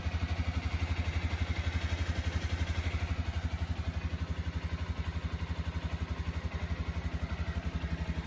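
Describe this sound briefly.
Honda XR150L's air-cooled single-cylinder four-stroke engine, bored out to 222cc with a 27mm carburetor, running steadily at idle on its first start after the rebuild. Its fuel line is not yet connected to the carburetor.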